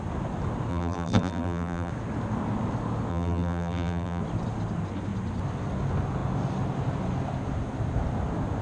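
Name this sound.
engine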